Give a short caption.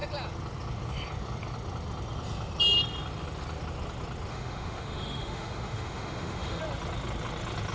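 City bus engine running as the bus pulls away close by.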